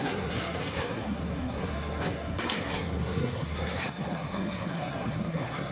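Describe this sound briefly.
Hitachi hydraulic excavator's diesel engine running under load while digging and loading, its pitch shifting slightly as the hydraulics work. Irregular clunks and thuds come from the bucket and from earth dropping into the dump truck's steel bed.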